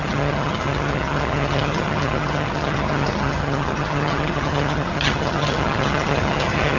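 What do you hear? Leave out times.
Front-load garbage truck engine running steadily, with three sharp knocks.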